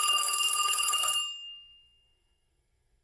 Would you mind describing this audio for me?
Phone Ringing #5
noise, phone, ring, ringing